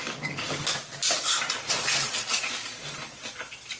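A person chewing a bite of apple, with soft, irregular crunching clicks and a few faint low hums.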